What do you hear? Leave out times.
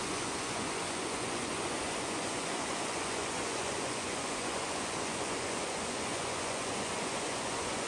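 Rain-swollen, muddy stream flowing fast.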